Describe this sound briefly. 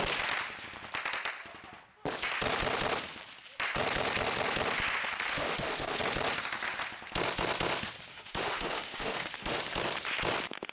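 Dense, rapid rifle fire close to the microphone, nearly continuous with a few short lulls.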